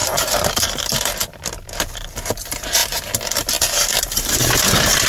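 Rustling and scattered light clicks of plastic takeout packaging being handled, busiest near the end.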